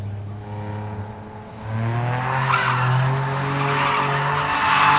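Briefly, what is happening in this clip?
Nissan 350Z's V6 engine revving up and down at high rpm through a drift.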